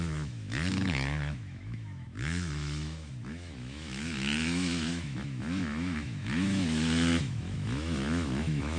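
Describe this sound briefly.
Dirt bike engine revving hard and dropping off again and again as the rider powers through corners on loose dirt.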